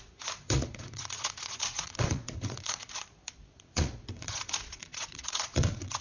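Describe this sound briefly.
A stickerless 3x3 speed cube is turned fast by hand, giving rapid runs of light plastic clicking as its layers snap round.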